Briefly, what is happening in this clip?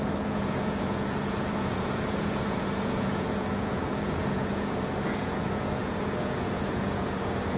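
Diesel engine of a Liebherr LTM 1800 mobile crane running under load while it hoists a large steel column, gradually growing louder.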